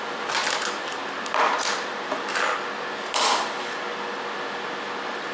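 Hands handling patch cords and a resistor on a plastic trainer board and breadboard: a handful of small clicks, knocks and rattles over a few seconds, the two sharpest in the middle, over a steady background hum.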